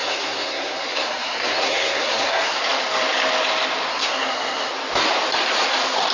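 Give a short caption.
Zato Blue Devil twin-shaft shear shredder crunching scrap steel, a steady clatter of clanks and knocks from metal pieces.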